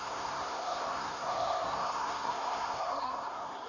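BuildSkill Pro BPS2100 750 W handheld electric HVLP paint sprayer running, its motor blowing a steady rush of air. Its tone sinks slightly near the end.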